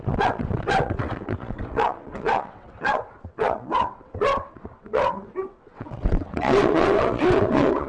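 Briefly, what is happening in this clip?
Dogs in kennel pens barking and yelping.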